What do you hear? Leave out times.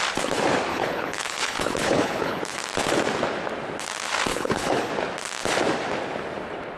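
Nico 'Kapstadt' fireworks battery firing.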